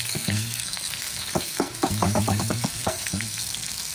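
Hot oil in a wok sizzling steadily around sliced lemongrass, shallots, garlic and bird's-eye chillies as the spice base fries, with frequent sharp spits and pops. The pops are thickest about one and a half seconds in.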